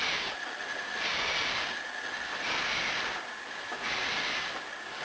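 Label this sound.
steam locomotive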